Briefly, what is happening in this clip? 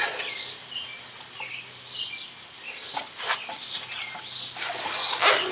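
Metal clinks and scrapes of new ceramic brake pads and their spring clips being handled and fitted into a 2014 Ford Focus front disc-brake caliper and bracket: irregular light clicks with a few sharper knocks.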